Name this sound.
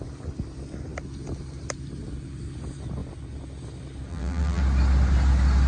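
threshing machine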